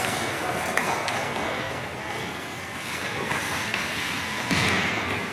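Ice hockey rink sounds during play: a steady hubbub of skates and distant voices, with scattered clacks and knocks of sticks and puck, and a louder swell about four and a half seconds in.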